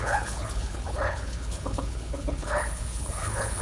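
Domestic chickens clucking, with a short call roughly every second.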